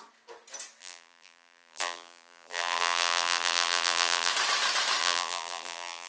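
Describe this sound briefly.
Riding mower's single-cylinder engine cranked by its electric starter in two bursts of fast, even chugging.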